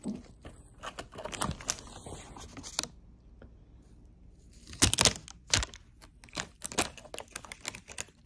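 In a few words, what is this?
plastic crinkling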